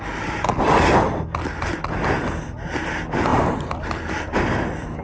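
Heavy breathing close to the microphone, a rough breath about every second, some falling at the end, with faint clicks from the phone being handled.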